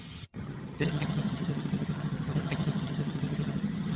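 After a brief dropout, a motor vehicle engine runs steadily from about a second in, a low pulsing rumble with a couple of faint clicks over it.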